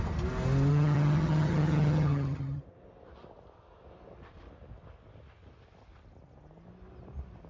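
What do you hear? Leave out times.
Can-Am Maverick's 900 cc Rotax engine heard from inside the cockpit, revving up and falling back again and again as the side-by-side accelerates and lifts off on a gravel track.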